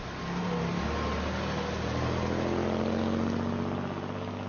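Engine of a vintage 1930s-style sedan running as the car pulls away, its pitch rising a little through the middle.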